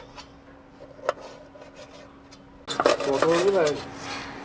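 Kitchen knife cutting on a steel plate: a few sharp taps of the blade on the steel, then about three seconds in a busier stretch of scraping and chopping with a voice briefly speaking.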